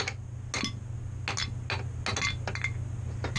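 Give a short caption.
Plastic toy mallet tapping the plastic ice blocks of a Don't Break the Ice game.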